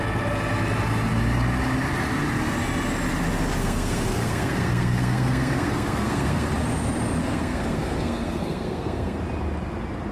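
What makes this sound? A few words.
siren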